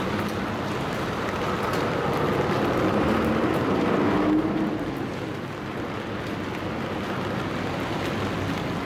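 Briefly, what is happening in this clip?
Steady rain falling on a wet street, a constant hiss and patter.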